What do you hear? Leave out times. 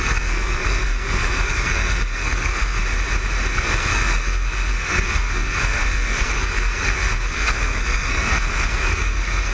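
Motorcycle cruising steadily at highway speed, its engine and road noise mixed with a steady rush of wind over the bike-mounted microphone.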